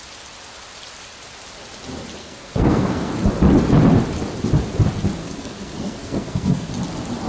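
Rain hissing steadily, then a sudden loud thunderclap about two seconds in that rolls on as a long, uneven rumble.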